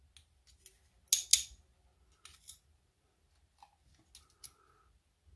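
Small sharp metallic clicks and taps of steel tweezers handling lock pins in an ERA oval cylinder and over a plastic pin tray. The loudest is a sharp double click about a second in, with softer scattered ticks after it.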